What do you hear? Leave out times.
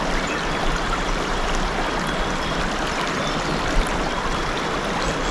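Shallow mountain stream flowing steadily over stones.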